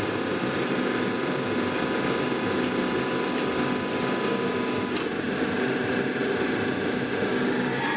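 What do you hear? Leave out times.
Mechanically driven riveting hammer pounding rapidly and continuously on hot steel rivets.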